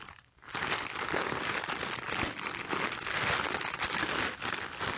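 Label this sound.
plastic bag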